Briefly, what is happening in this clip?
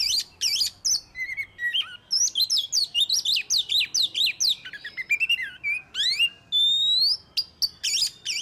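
Oriental magpie-robin singing: a fast, varied string of clear whistles, rising sweeps and chattering notes in dense phrases with short breaks.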